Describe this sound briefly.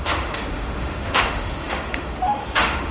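Sharp, irregularly spaced taps and clicks, about a dozen, over a low steady hum.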